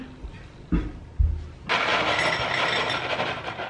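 Muesli poured from a cardboard box into a ceramic bowl: a steady rattling hiss of flakes and dried fruit falling, starting about two seconds in. It follows a couple of dull knocks.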